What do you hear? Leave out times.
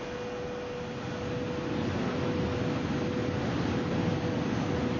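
TGV high-speed test train running at about 570 km/h.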